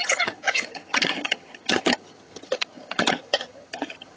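Irregular sharp clicks and clatters of small hard objects being handled, a few with a short metallic ring, spaced a fraction of a second to about a second apart.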